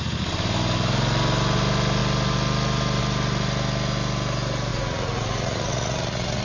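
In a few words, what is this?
lawn mower engine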